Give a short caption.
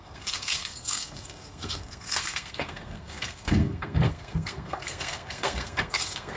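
A bunch of keys jangling and clinking.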